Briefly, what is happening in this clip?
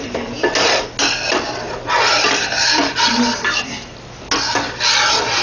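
A metal spoon stirring and scraping around the inside of a stainless steel saucepan.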